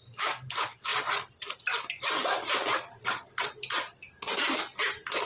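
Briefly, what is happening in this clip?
Blended watermelon and beetroot pulp being pressed and stirred through a plastic strainer with a spoon: wet squelching and scraping in quick, irregular strokes as the juice is strained out.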